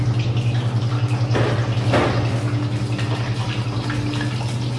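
Tempe steak patty searing in melted butter in a frying pan on a gas burner: a steady sizzle that surges twice, about one and a half and two seconds in, over a steady low hum.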